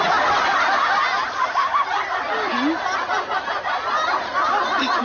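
Several people laughing and chattering at once in a loud, overlapping jumble, with one voice holding a short note near the end.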